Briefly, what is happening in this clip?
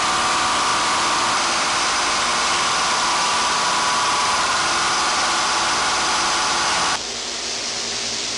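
Compressed-air paint spray guns hissing steadily as paint is sprayed onto a truck cab.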